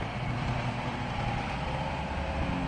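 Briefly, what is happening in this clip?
Kubota M7040 tractor's diesel engine running steadily as the tractor drives slowly across the field.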